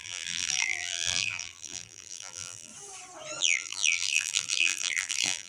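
Mynas and house sparrows calling: a busy mix of chirps, chatter and quick downward-sliding calls, thinning out for a second or so in the middle before picking up again.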